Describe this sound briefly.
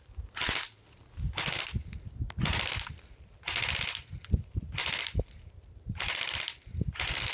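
Lancer Tactical M4 CQBR airsoft AEG, a battery-driven electric gearbox gun, firing on full auto in about eight short bursts of rapid clatter.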